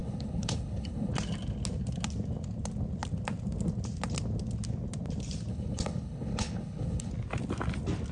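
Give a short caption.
Wood fire crackling, with sharp pops and snaps at irregular moments throughout.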